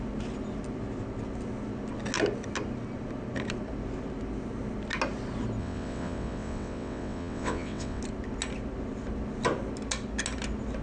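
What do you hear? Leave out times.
Light, irregular metallic clicks and clinks of a small wrench and feeler gauge working at the breaker points' screw as it is tightened down, over a faint steady hum.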